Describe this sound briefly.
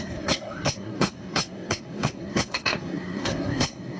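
Red-hot steel knife blade being hand-forged on a steel anvil.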